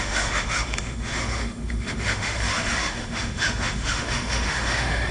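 Baitcasting reel being cranked steadily as a lure is retrieved, a continuous rubbing whir.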